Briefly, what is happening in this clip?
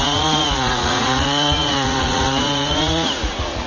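Stihl MS660 two-stroke chainsaw with a Cross Performance ported cylinder kit, running at full throttle while cutting through red oak, its pitch wavering as the chain bogs and recovers.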